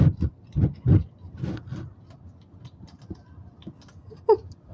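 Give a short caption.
Skunk crunching dry pellet food from a tray.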